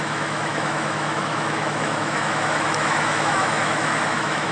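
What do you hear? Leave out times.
Fast floodwater rushing and churning steadily around a swamped pickup truck, with a steady low engine hum underneath.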